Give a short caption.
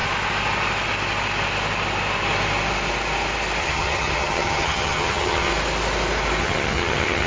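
36-inch band sawmill running and ripping a large mahogany plank.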